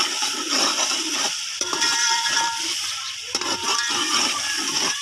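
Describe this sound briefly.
Water poured into a hot metal cooking pot of frying masala, a steady rushing hiss, with a metal slotted spoon clinking and scraping against the pot.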